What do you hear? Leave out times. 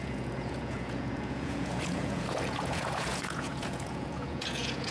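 Water splashing and sloshing in irregular bursts as a hooked fish thrashes at the surface and is scooped up in a hand landing net.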